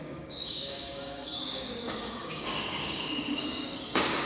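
Court shoes squeaking on the badminton court floor several times as players move, with footfalls and murmured voices underneath, and one short, loud sharp hit near the end.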